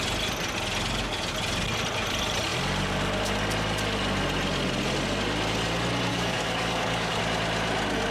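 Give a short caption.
Old military truck's engine running rough and uneven at the gate.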